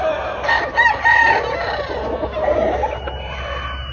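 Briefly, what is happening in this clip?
Game roosters crowing.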